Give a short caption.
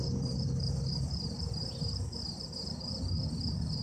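Insects chirping in a steady chorus.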